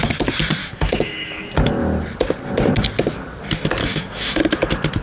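Typing on a computer keyboard: a quick, irregular run of faint key clicks as a line of code is entered.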